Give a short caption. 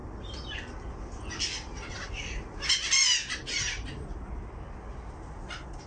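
Black-headed gulls squawking repeatedly as they flock around hand-held bread.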